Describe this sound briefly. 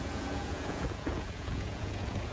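Old military jeep's engine running on the road with a steady rumble.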